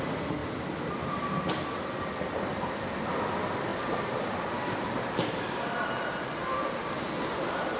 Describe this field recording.
standing on the bridge overlooking the train tracks of the düsseldorf airport train station